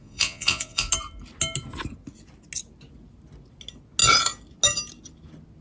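Metal spoon and fork clinking against a ceramic plate: a run of short ringing clinks, then two louder ones about four seconds in.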